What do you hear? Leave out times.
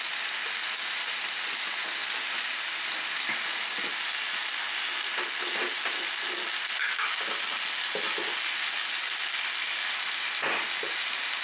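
Chicken, onion and tomato sizzling in oil in a metal kadai, with a steady high hiss. A steel spatula stirs and scrapes the pan, giving scattered sharp clinks and scrapes, the loudest two late on.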